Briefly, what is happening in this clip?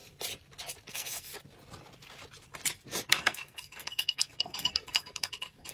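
Chopsticks clicking and scraping against ceramic plates and a bowl as food is gathered and laid onto a thin wrapper, mixed with soft tearing and crinkling handling noises.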